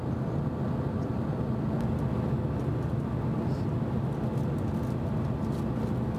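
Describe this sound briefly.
Steady cabin noise inside an Airbus A320 airliner in flight: the hum of engines and airflow, with a few steady tones.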